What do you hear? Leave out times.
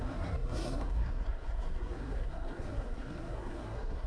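KTM 390 Adventure's single-cylinder engine pulling up a steep climb in third gear, where the rider says it starts to knock at altitude.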